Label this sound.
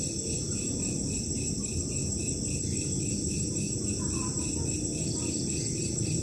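night bird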